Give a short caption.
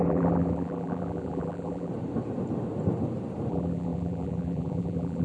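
Thunder.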